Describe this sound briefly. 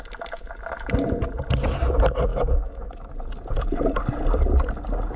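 Muffled underwater sound from a camera in a waterproof housing: water gurgling and sloshing over a continuous low rumble, rising and falling in loudness.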